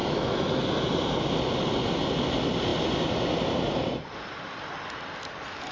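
Hot-air balloon's propane burner firing in one blast of about four and a half seconds: a loud, steady rush that starts abruptly and cuts off suddenly.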